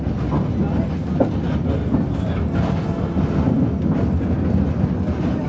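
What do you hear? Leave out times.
Heritage railway carriage running slowly on the track, heard from inside the carriage.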